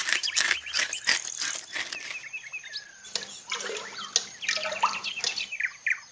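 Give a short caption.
Birds chirping and tweeting with many short calls.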